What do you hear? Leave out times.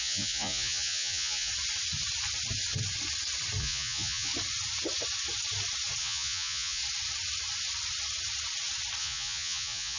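Chopped onions and mustard seeds sizzling steadily in hot oil in a nonstick frying pan, with a plastic spatula stirring and scraping them around the pan.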